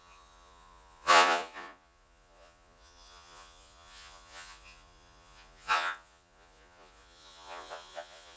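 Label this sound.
television static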